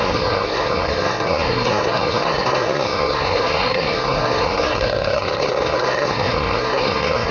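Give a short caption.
Yamaha F1ZR's two-stroke single-cylinder engine running steadily as the moped cruises along the road, its note wavering only slightly, with wind rumble on the microphone underneath.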